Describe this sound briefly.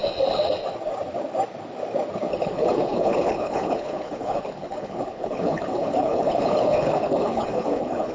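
Scuba diver breathing heard underwater.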